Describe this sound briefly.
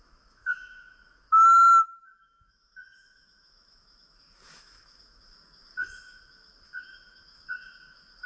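Hand-blown macuco (solitary tinamou) call whistle of the 'pé de cabra' type, played with its hole covered.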